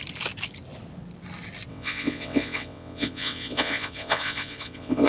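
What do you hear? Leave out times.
Clear plastic wrapper crinkling and tearing as it is peeled off a spool of thread, in a run of quiet rustles.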